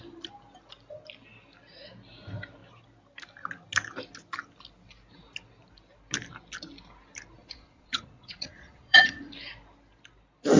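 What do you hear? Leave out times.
Close-miked chewing and wet mouth sounds of eating, heard as irregular sharp smacks and clicks with short pauses between them.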